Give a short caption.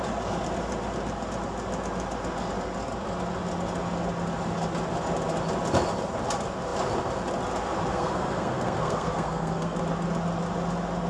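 Preserved London Transport RT double-decker bus's AEC six-cylinder diesel engine and transmission, heard from the upper deck as the bus drives along.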